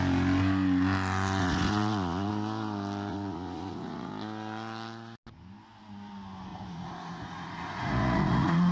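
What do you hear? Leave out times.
Racing cars taking a tight bend one after another, each engine revving high, falling away as it brakes and rising again as it accelerates out; four loud passes, with abrupt breaks between some of them.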